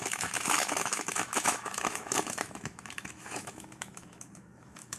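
Foil wrapper of a Premier Draft football card pack crinkling as it is torn open and the cards pulled out: dense crackling for the first couple of seconds, thinning to a few scattered crackles and dying away near the end.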